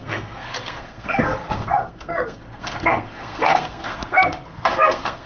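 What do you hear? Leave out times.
A child yipping and whimpering in imitation of a small dog.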